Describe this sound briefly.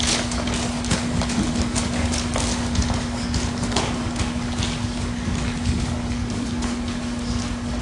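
Hoofbeats of a dressage horse trotting on indoor arena sand footing, soft irregular thuds that come and go as the horse circles, over a steady low hum.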